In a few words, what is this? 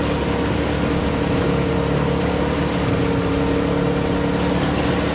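boat engine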